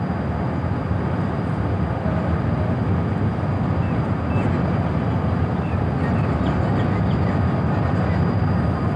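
Low, steady rumble of a large passenger ship's engines running at the berth before departure, with a few faint short high chirps in the middle.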